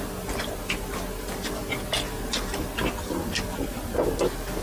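Close-up eating sounds: irregular, sharp wet clicks and smacks of mouths chewing grilled chicken and rice.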